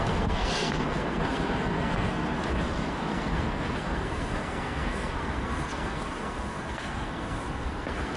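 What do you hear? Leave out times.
Wind rumbling on the microphone, with a few faint scattered clicks.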